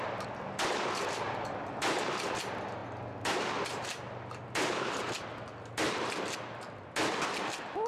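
Pump-action shotgun fired in a steady string of seven shots, about one every 1.2 seconds, each blast followed by a long echoing decay.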